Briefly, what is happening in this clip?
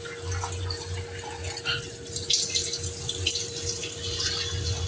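Kitchen tap running into a steel bowl of red lentils held in a stainless-steel sink, water splashing as the lentils are rinsed.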